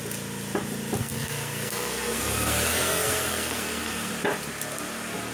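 A few light clicks and taps of small metal parts being handled, the loudest about four seconds in, over a steady low hum that swells and fades in the middle.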